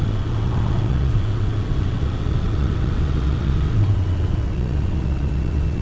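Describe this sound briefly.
Touring motorcycle's engine running steadily at road speed, heard from the bike itself, with a steady rumble.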